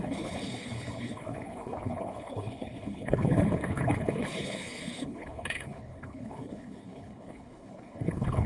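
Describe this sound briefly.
Scuba breathing heard underwater.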